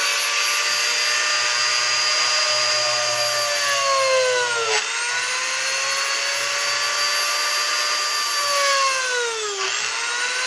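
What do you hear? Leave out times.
Handheld Dremel rotary tool running at high speed with a steady whine, grinding eye holes into a carved wooden bear.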